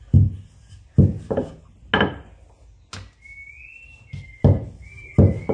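Wooden rolling pin working flour-tortilla dough on a granite countertop: about six dull thumps and knocks, unevenly spaced, as the pin is pressed and rolled over the dough. A faint high whistling tone comes in during the second half.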